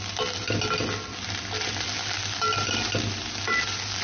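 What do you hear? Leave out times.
Chicken, carrot strips and mushrooms sizzling in a nonstick pot while a wooden spatula stirs them, with clicks and scrapes of the spatula against the pan.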